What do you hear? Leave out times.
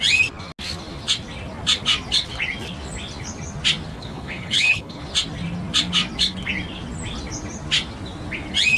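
Birds calling: many short, sharp chirps and brief rising notes in quick, irregular succession, over a steady low background rumble.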